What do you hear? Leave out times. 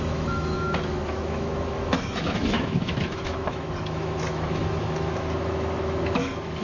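Cat 304 mini excavator's diesel engine running under load with a steady whine, as its bucket and thumb push a boulder across the steel floor of a roll-off dumpster. Occasional knocks.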